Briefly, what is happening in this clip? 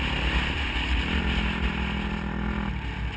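Dirt bike engine running under way on a gravel road. Its note steps up and down, with brief drops several times as the throttle is rolled off and back on.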